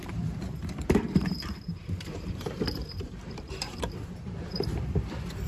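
Hands rummaging through a bin of mixed thrift goods: irregular knocks and clatter of objects being shifted, with fabric rustling, over a low rumble of handling noise.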